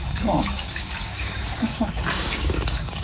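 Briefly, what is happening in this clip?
Boxer dog making a few short whining calls as he begs for a drink of tea.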